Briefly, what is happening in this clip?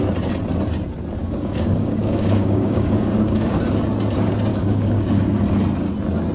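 Plastic shopping cart wheels rolling over a hard store floor.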